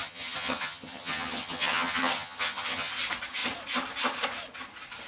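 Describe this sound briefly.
Shredded paper bedding rustling and crackling in irregular bursts as a corgi puppy moves about in it, over a faint steady hum.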